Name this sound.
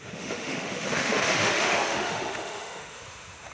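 whoosh effect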